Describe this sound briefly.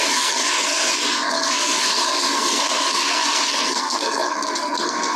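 Handheld salon shower head spraying water onto hair and scalp at a shampoo basin, with the water splashing and running into the sink.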